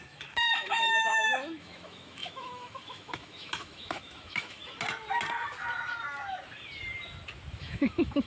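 A rooster crowing at the start, its call held steady for about a second. Scattered sharp clicks follow, and a voice comes in near the end.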